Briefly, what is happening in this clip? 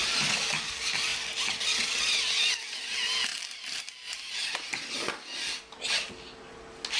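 Remote-control toy tarantula walking on a tile floor.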